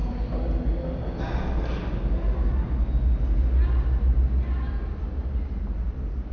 Marienkirche, Berlin, Germany - church belfry
at the site of dance of death
19 May, 21:22